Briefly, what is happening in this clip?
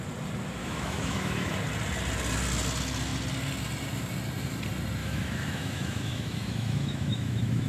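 Street traffic, mostly motorcycles and scooters riding past.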